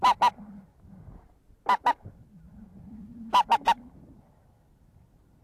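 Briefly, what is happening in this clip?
Geese honking.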